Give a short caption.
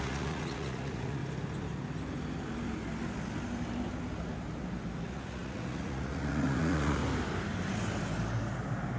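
Road traffic: engines of a truck and a van passing close by.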